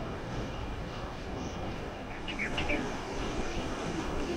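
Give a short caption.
Small birds chirping in short, high calls over a steady background hiss.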